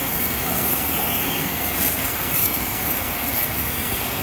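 A 130-bar pressure washer running, its water jet hissing steadily as it sprays onto a motorcycle's engine and exhaust.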